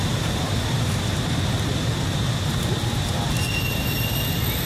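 Steady outdoor background noise: a low rumble under a constant high, thin whine, with a few brief higher chirps in the second half.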